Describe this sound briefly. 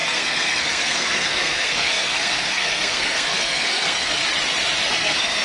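Band sawmill blade cutting lengthwise through a large log, a loud steady hiss and whine of the blade in the wood.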